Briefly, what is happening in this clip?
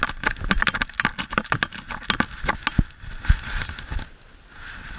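Handling noise of a GoPro strapped to a moving animal.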